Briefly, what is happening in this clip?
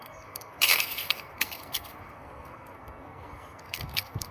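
A clod of soil crumbling and rubbing between gloved fingers as it is broken apart: scattered soft crackles.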